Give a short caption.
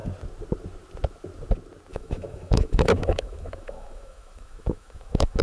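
Irregular knocks and bumps of a handheld camera in its waterproof housing being handled underwater, over a faint steady hum.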